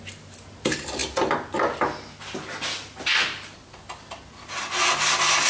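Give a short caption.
A cuttlefish bone being sawn in half with a hand saw: long stretches of fast, even rasping strokes through the soft bone. Between them come scattered taps and knocks as the pieces are handled on a wooden bench.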